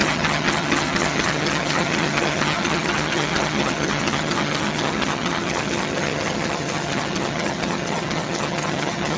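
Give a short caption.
HD190 roll-feed block-bottom kraft paper bag making machine running.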